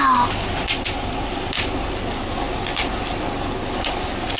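Bubble wrap popped by hand, one bubble at a time: about five sharp, separate pops spread over several seconds. A short falling vocal sound comes at the very start.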